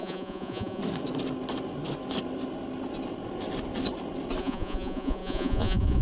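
Scattered light clicks and knocks over a faint steady hum, with a low rumble rising about five and a half seconds in.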